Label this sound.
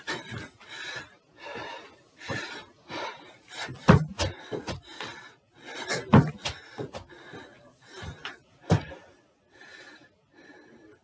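breathing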